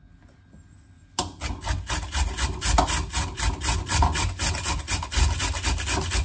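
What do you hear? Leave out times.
A frozen carrot being grated on a stainless steel hand grater into a ceramic bowl: rapid, rhythmic scraping strokes in runs.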